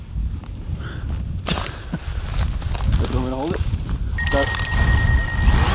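Wind buffeting the microphone as a low rumble, with a sharp click about two seconds in and a brief voice in the middle. Near the end a steady high whine starts and hiss builds under it.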